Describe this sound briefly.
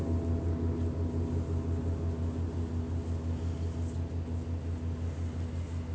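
Large Paiste gongs ringing on after being struck: a deep, pulsing hum that slowly fades.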